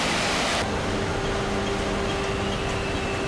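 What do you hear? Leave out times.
Machinery of a Tamglass ProConvection glass tempering line.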